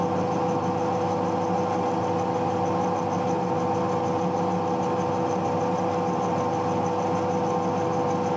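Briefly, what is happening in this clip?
Metal lathe running with a steady hum of motor and gears, several fixed pitches held level.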